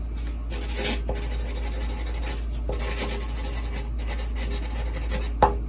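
Felt tip of a Sharpie marker dragging across drawing paper in quick, irregular sketching and lettering strokes, with one short tap about a second before the end.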